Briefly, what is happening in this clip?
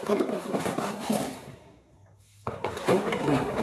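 A stiff brush scrubbing a woven plastic basket at a kitchen sink: rapid scratchy back-and-forth strokes, stopping briefly a few times.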